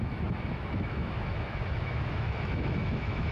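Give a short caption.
Airliner passing.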